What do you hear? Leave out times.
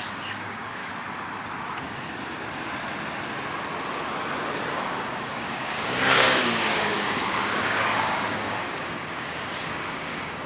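Road traffic: cars driving past in a steady rush.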